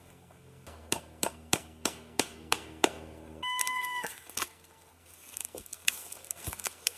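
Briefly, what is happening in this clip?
Hammer driving fencing staples into wooden posts to fasten welded wire fencing.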